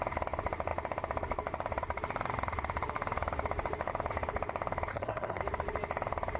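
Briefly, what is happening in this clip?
Scooter engine idling with an empty kite-string spool cone held over its tailpipe, the exhaust coming out as a loud, rapid, even putter ('phad-phad-phad').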